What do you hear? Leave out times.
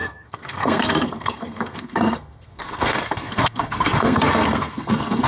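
White kitchen drawers and cabinet doors opening and banging shut in a string of sharp knocks, with plastic packets of frozen dumplings rustling and a few clinks of dishes.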